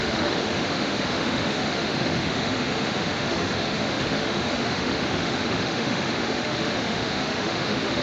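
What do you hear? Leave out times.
Heavy rain falling in a downpour, a steady even hiss.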